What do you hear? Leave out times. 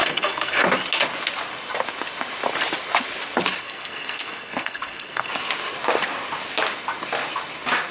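Caustic soda solution fizzing inside a steel bike frame's seat tube as it dissolves the stuck aluminium seat post and gives off hydrogen.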